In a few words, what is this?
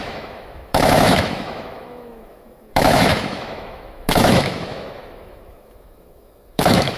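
rifle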